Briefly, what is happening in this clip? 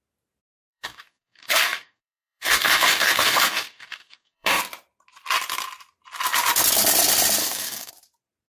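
Mentos gum pellets shaken out of a plastic jar, clattering onto a ceramic toilet bowl and the balls in it. The rattling comes in about seven separate bursts with short silences between.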